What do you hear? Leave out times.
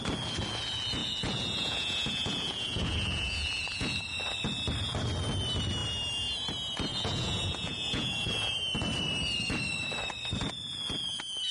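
Fireworks going off.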